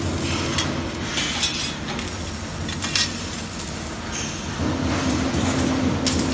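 Robotic arc welding: a welding arc crackling and sizzling over a steady machine hum, with scattered sharp metallic clicks. The hum's tone drops slightly about two-thirds of the way through.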